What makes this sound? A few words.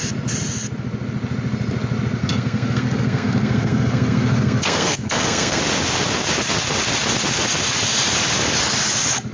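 spray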